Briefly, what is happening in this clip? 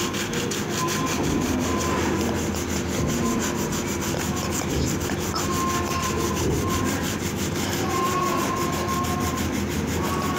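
Coloured pencil rubbing back and forth on paper in quick, even shading strokes.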